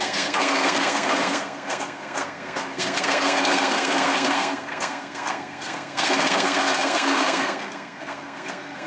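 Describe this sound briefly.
Tractor-driven Red Dragon RP200 wood chunker, six knives per shaft, chopping a long branch into short chunks.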